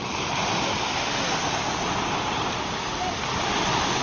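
Small waves washing onto a sandy beach: a steady, even rush of surf.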